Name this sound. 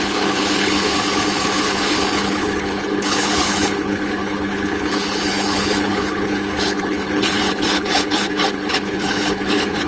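wood lathe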